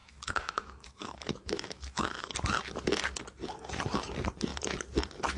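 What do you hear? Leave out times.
Close-miked crunching and chewing: a hard, flaky slab is bitten into and chewed, with many sharp crackles in quick irregular succession.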